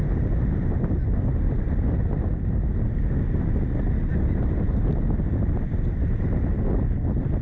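Steady wind noise buffeting the microphone, over water rushing along the hull of a heeled sailboat under way.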